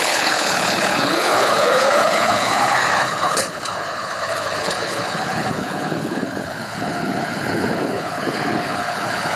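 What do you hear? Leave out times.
Valtra T160 tractor's diesel engine working under load, pulling a Kühne KRT-6 short disc harrow through tilled soil.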